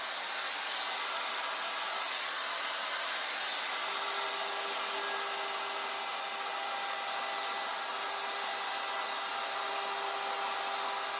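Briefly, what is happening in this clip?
DeWalt DW618 router running without a break, its 90-degree V-groove bit cutting away the background of a wooden sign: a steady motor whine over the hiss of the cut.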